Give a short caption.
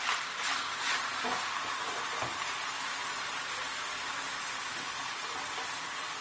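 Food sizzling as it fries in a clay pot on a gas stove.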